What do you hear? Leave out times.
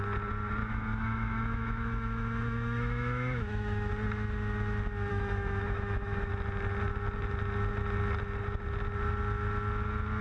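Middleweight superbike engine heard onboard at racing speed with wind rush.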